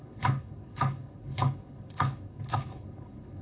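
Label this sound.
knife chopping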